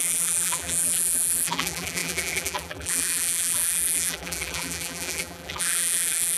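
Aerosol can of label and adhesive remover sprayed in several short bursts, each a hiss of one to two seconds, with light clicks in the gaps between them. The can is nearly empty but still spraying.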